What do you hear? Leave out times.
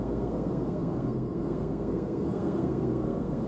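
A vehicle's engine and road noise heard while driving at steady speed.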